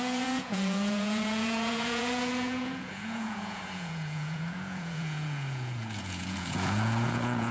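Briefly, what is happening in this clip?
Rally hatchbacks, a Citroën C2, a Peugeot 205 and a Renault Clio, passing one after another at racing speed.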